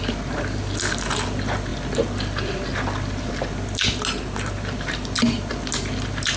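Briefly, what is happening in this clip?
Close-up eating sounds.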